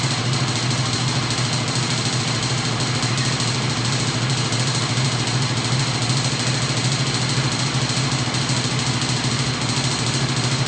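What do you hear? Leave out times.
Home-built magnet-and-crank oscillating machine, driven by a battery-powered electric motor, running steadily: a continuous mechanical hum from its spinning flywheels and rocking arm, with a faint steady high whine.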